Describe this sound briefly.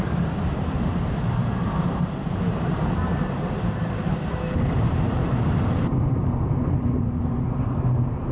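A train of rail-carrying work cars rolling past with steady wheel and rail noise.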